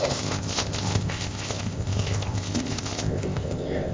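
Indistinct background voices over a steady low hum and a continuous rustling hiss that eases off near the end.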